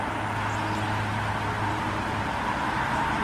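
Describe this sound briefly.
Steady traffic noise from a nearby road, with a low steady hum underneath.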